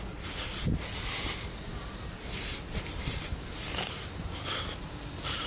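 Scratchy rubbing and handling noise on a handheld phone's microphone while walking, in irregular bursts about once a second, with a low thump about a second in.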